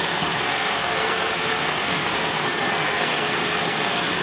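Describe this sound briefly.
Table saw switched on, running with a steady whine while a plywood board is pushed through to cut a groove.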